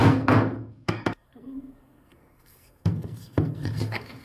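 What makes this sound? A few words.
mallet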